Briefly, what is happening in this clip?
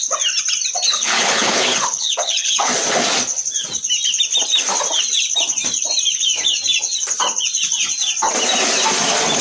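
Aseel chickens clucking, with a few brief noisy strokes that fit wing flaps and a shovel scraping a concrete floor. A steady high-pitched tone sounds underneath.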